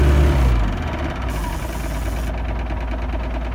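Engine of an off-road 4x4 stuck in deep mud, running hard and then dropping back to idle just under a second in, carrying on steadily at idle.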